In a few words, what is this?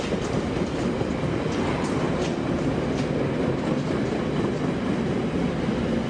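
freight train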